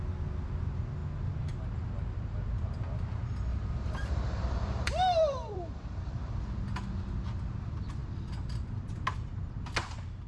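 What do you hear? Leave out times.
Steady low outdoor rumble, with a few sharp knocks as the sign panels are handled on the sign face.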